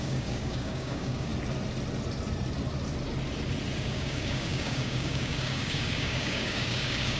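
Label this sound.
frying steak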